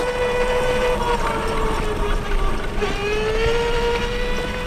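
Motor of a child's ride-on toy quad whining steadily as it drives along; the pitch sags about three seconds in, then climbs back up.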